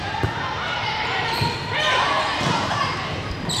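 Volleyball being served and played in a large indoor hall: a few sharp hand-on-ball hits over the background chatter of players and spectators.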